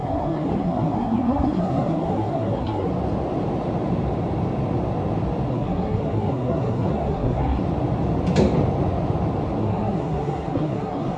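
Running noise inside a Dutch double-decker electric multiple-unit train, heard from the upper deck: a steady low rumble of wheels on rail, with one short knock about eight and a half seconds in.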